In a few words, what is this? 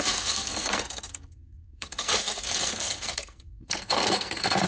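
metal straws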